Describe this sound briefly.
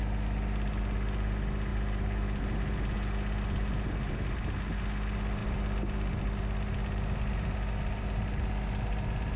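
1977 Kubota B7001 mini tractor's 0.8-litre three-cylinder diesel engine running steadily.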